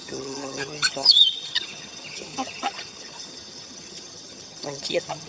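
Outdoor wildlife ambience: a steady high insect drone with scattered animal calls, the loudest a short falling whistle-like call about a second in, and several short low clucking calls.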